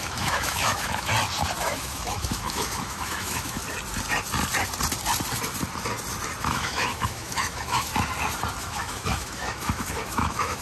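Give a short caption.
American bully dogs playing together.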